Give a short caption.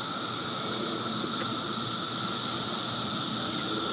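Dense chorus of 17-year periodical cicadas: a loud, steady high-pitched drone with a fainter, lower-pitched hum beneath it, swelling and easing slightly.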